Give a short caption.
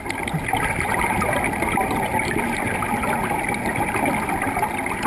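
Underwater sound of scuba diving heard through a camera housing.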